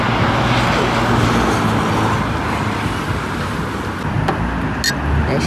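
Steady rumble of road traffic on a city street, with cars passing close by. A short click sounds a little after four and a half seconds in.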